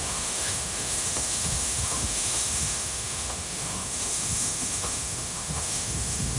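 Steady hiss of escaping steam from GWR Saint class steam locomotive No. 2999 'Lady of Legend', cutting off abruptly near the end.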